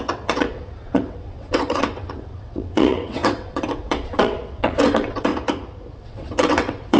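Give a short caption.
A 3/8-inch ratcheting wrench clicks in short irregular runs of sharp clicks as it tightens a nut on a tank sensor probe.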